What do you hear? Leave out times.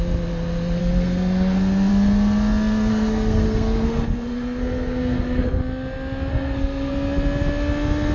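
Sport motorcycle engine under way. Its pitch rises as it accelerates and falls back as the throttle eases, several times over, with a steady rush of wind noise underneath.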